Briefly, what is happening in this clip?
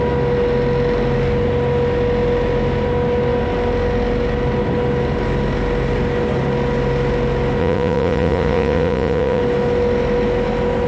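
A Friendship Boat water taxi's engine running steadily at cruising speed: a constant drone with a steady whine over a low rumble.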